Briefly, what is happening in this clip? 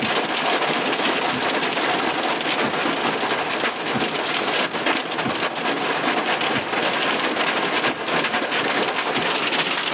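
Hailstones pelting a vehicle's windshield and body, heard from inside the cab: a dense, steady clatter made of countless small sharp hits.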